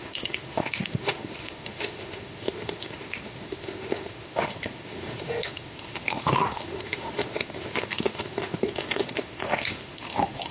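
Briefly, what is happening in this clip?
Close-miked biting and chewing of a crumbly-coated cream dessert.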